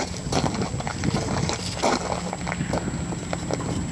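Irregular footsteps on loose gravel: a scattering of short, uneven crunches and clicks.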